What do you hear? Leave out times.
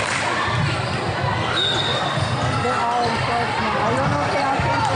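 Busy gymnasium ambience: many overlapping voices chattering and calling out, with volleyballs thumping on the hard floor and being struck, echoing in the large hall.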